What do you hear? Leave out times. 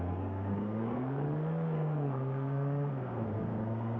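Car engine heard from inside the cabin under way.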